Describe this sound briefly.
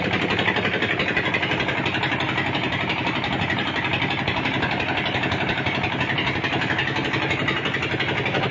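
Rice milling machine running steadily, a loud, unbroken machine noise with a steady hum beneath it as grain passes through and husk and dust spray from its outlet.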